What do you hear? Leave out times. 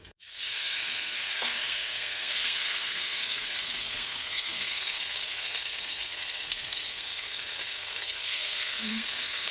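Thin lamb slices sizzling in hot vegetable oil in a steel wok while being turned with a wooden spatula.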